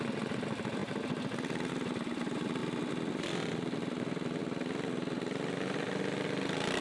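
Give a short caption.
Small minibike engines running hard at high revs, pitch rising and falling as they rev.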